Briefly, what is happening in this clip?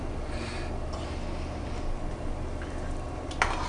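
A whisk stirring the egg-and-cheese carbonara cream in a stainless-steel bowl.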